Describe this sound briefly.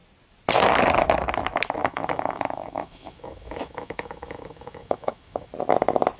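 In-shell walnuts knocked into each other and rolling across a hard tabletop.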